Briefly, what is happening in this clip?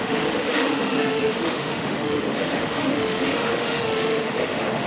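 Double-stack container train's well cars rolling steadily past, with the clatter of wheels over the rails and short high-pitched wheel squeals coming and going.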